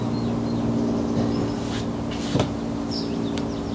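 Steady low machine hum with a few brief bird chirps, and a single short knock about two and a half seconds in.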